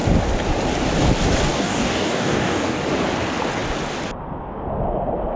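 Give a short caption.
River rapids: whitewater rushing around a kayak paddling through it, with wind buffeting the microphone.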